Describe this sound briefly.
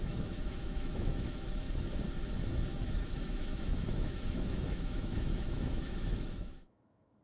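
Airbrush spraying paint with a steady air hiss over a constant low motor hum.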